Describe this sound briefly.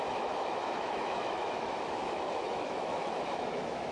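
Diesel-hauled charter train of maroon coaches passing at speed close by: a steady loud rumble of the coaches' wheels on the rails.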